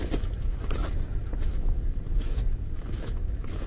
Budle Cottages, Bamburgh, UK - walking the parabolic ... on a beach ...
walking the parabolic ... on a beach ... parabolic ... flapping trousers ... small stream ... walking on ... bird call ... curlew ...